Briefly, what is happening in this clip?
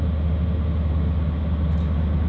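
HST Class 43 diesel power car running under power as the train pulls away, a steady low drone.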